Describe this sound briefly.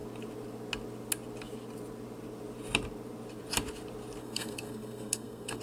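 Small irregular clicks and taps as electrolytic capacitor leads are handled and pushed into the holes of a TV power-supply circuit board, over a steady low electrical hum.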